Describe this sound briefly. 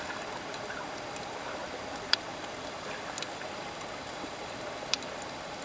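Underwater sound of a coral reef heard through a submerged camera: a steady hiss with scattered sharp clicks and crackles.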